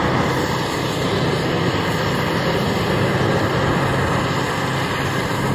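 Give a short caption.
Heavy diesel mining machinery running steadily: a Cat 6015B hydraulic excavator at work.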